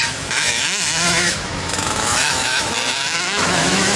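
Small dirt bike engine revving up and down as it is ridden around a motocross track, its pitch rising and falling repeatedly.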